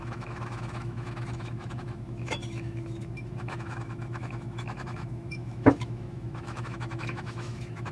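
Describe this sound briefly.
Cotton swab rubbing around the edge of a woofer cone, a faint scratching as it picks up old foam and glue residue. Several sharp clicks break in.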